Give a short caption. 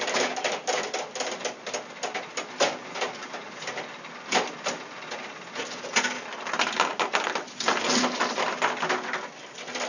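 Plastic K'Nex mechanism of a home-built ping-pong ball fruit machine running.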